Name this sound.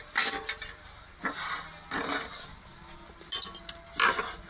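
knife chopping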